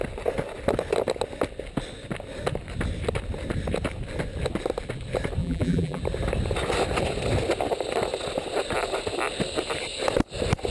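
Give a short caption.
A runner's footfalls on a dirt trail, an irregular run of thuds with rubbing and jostling noise, picked up by a body-worn action camera.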